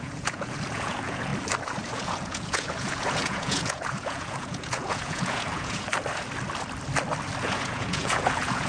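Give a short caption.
A motorboat's engine running slowly with a steady low hum as it keeps pace with a swimmer. Water splashes from front-crawl strokes close alongside.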